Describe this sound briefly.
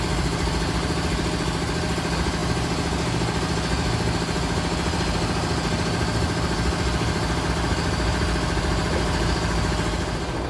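Machinery running steadily, an even engine-like hum.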